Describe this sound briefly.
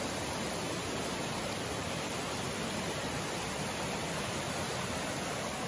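Flood-swollen mountain creek rushing and churning over a fallen log and rocks, a steady rush of white water.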